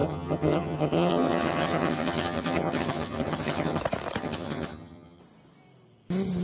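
Turbocharged Toyota Supra engine revved in quick rising blips, then a rapid, irregular string of antilag pops and crackles from the exhaust that dies away. Near the end another Supra starts revving.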